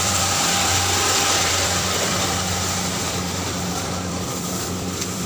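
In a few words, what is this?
combine harvester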